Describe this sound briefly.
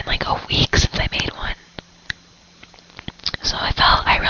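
A person whispering in short phrases broken by pauses.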